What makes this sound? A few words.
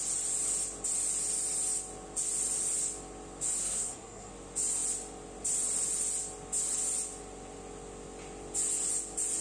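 spray gun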